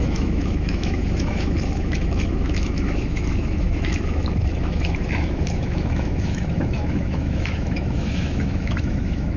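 Steady low rumble of a tour boat, with water lapping and light splashing in many small ticks.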